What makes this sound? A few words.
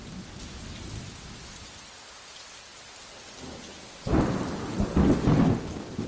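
thunderstorm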